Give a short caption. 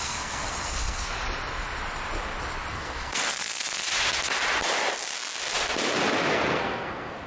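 Nico Supreme Double Shots, double-shot firework tubes, going off in a string of sudden loud shots.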